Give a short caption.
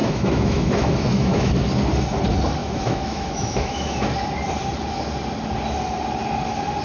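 Siemens C651 metro train with GTO-VVVF inverter drive running along the line, heard from inside the car.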